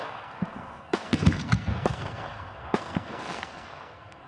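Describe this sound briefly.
Fireworks going off.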